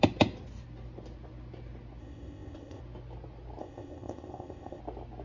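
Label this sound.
spoon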